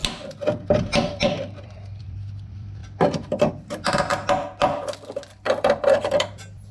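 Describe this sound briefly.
Hand tools clicking, clinking and knocking against metal while the rear brake line is worked loose, with a short metallic ring on many of the strikes.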